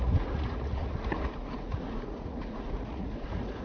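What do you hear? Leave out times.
Wind buffeting the microphone of a camera riding on a moving mountain bike.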